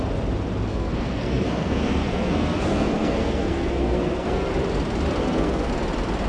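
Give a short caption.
Steady city road traffic going by, with vehicle engines and tyre noise.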